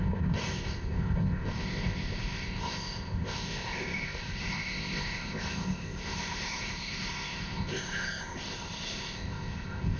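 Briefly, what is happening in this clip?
Freight train of covered hopper cars rolling past: a steady low rumble of steel wheels on rail, with wheel squeal coming and going over it.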